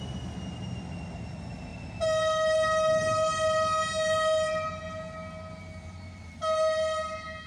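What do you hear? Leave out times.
Train horns blowing long held blasts.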